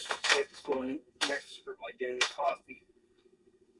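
Crinkling of a paper coffee bag as it is handled and set down, mixed with bursts of a voice during the first three seconds, over a faint steady hum.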